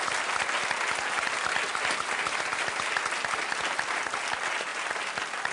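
Studio audience applauding, a dense steady clatter of clapping.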